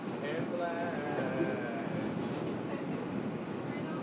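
New York City subway car running, a steady rumble of the train heard from inside the car.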